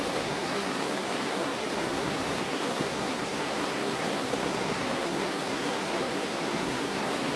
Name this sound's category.
Soundscapes > Nature